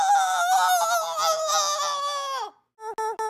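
A boy's voice shrieking one long, high-pitched, strained note for about three seconds, then a few short, quick yelps near the end, with a sharp click among them.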